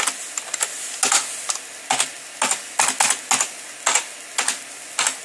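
Computer keyboard keys pressed one at a time, uneven separate clicks, as a root password is typed at the prompt and then typed again to confirm it.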